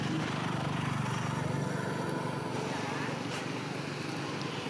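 A motor vehicle's engine passing at a distance, its hum loudest about half a second in and then fading.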